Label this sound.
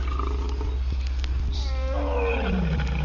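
animal roar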